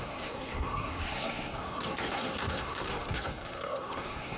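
Level-crossing warning bell ringing in evenly repeated tones while the barrier booms lower. About two seconds in comes a loud rattling clatter of many sharp clicks, as the booms and their hanging grilles come to rest.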